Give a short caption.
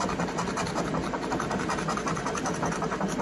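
A round coin-like scratcher scraping the scratch-off coating from a lottery ticket in rapid, short back-and-forth strokes.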